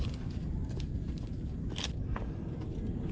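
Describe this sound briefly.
Hands mixing and kneading homemade masa bait dough for milkfish, giving irregular crunching and scraping, over a steady low rumble.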